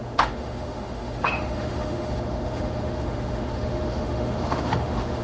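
A steady appliance hum fills the kitchen. Over it come a sharp knock and then a short clink with a brief ring, as a knife and a lime are handled on a wooden cutting board, and a few faint ticks near the end.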